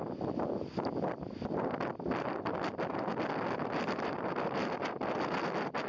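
Strong wind buffeting the microphone: a steady rushing noise broken by frequent short pops and gusts.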